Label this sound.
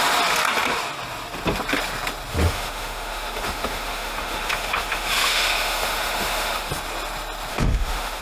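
car engine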